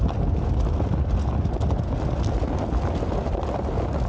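Car driving off-road over a sandy, gravelly desert track: a steady rumble of engine, tyres and wind buffeting, with many small ticks and clicks throughout.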